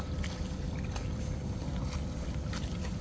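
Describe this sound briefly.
Steady wind noise on the microphone over soft splashes of water and mud as rice seedlings are pushed into a flooded paddy, with faint voices now and then.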